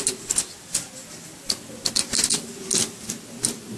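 About a dozen light, irregular clicks of metal circular knitting needle tips knocking together while working purl stitches and passing the previous stitch over in a bind-off.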